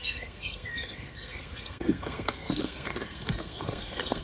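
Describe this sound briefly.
Songbirds singing in quick runs of high, falling chirps, fairly faint and continuous.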